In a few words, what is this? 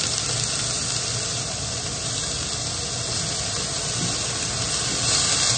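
frying food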